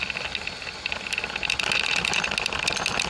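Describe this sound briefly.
Polaris off-road vehicle driving over a rough, rutted dirt trail: the engine runs underneath a constant rattle and clatter of the body and windshield.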